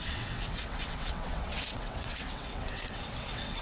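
Shop rag wiping and rubbing greasy small steel parts by hand, an irregular soft rustling and scrubbing, over a low steady hum.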